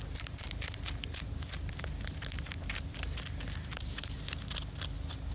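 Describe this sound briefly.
A rabbit chewing dry fallen leaves.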